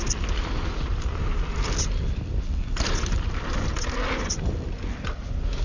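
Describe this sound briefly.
Wind buffeting the action camera's microphone as a downhill mountain bike is ridden fast on a dirt trail. Under the steady rumble, knobby tyres crunch over dirt and gravel and the bike rattles over the rough ground in frequent sharp clicks and knocks.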